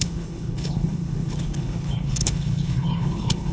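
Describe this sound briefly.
Kitchen knife slicing through raw cauliflower stems held in the hand: about a dozen crisp snips at irregular intervals.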